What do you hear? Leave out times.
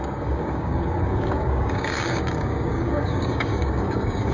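Car driving, heard from inside the cabin: a steady low engine and road rumble that grows a little louder as the car gathers speed out of a turn.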